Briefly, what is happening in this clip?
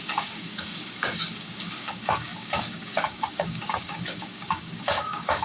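Stir-fried chicken sizzling in a frying pan while a wooden spatula stirs and scrapes through it, knocking against the pan in quick, irregular clacks.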